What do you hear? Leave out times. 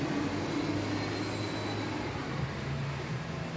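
Steady rumble of a nearby train running on rails, with faint high whines above it and shifting low machine tones.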